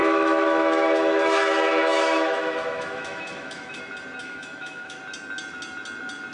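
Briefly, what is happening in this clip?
Alco diesel locomotive's air horn sounding a chord in two blasts.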